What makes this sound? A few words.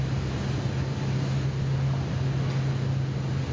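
machine hum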